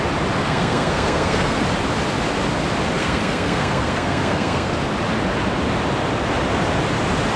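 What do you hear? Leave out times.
Whitewater rapids rushing, a loud, steady wash of churning water heard from aboard a cataraft running the rapid.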